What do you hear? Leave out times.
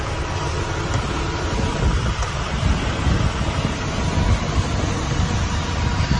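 Wind buffeting the microphone over a low, steady rumble, with a faint continuous high tone.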